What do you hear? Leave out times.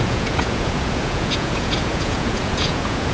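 Tennis ball struck by rackets during a rally.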